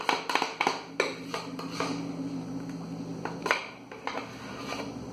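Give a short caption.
Spatula scraping cake batter out of a plastic blender jar into an aluminium tube pan.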